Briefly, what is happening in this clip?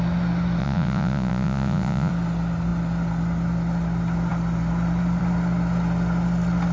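Tamco S7000 combine harvester's diesel engine running steadily under load while it harvests corn. It makes a loud, even drone with a strong low hum and a mechanical rattle of the cutting and threshing gear over it.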